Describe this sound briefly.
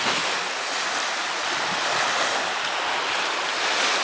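Small lake waves washing onto the beach, a steady hiss that swells and ebs.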